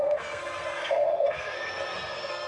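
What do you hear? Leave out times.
Electric motors and gearboxes of a Huina radio-controlled toy excavator whining as it drives and works its arm.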